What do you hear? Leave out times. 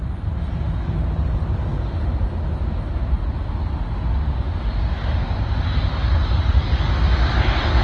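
A US Air Force C-17A Globemaster III's four Pratt & Whitney F117 turbofan engines on final approach to land.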